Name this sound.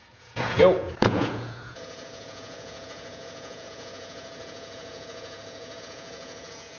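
sanding block, bandsaw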